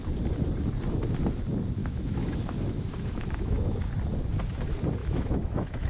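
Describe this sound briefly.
Wind buffeting a helmet-mounted GoPro's microphone as a mountain bike rolls downhill over dirt singletrack, with many knocks and rattles from the bike over bumps.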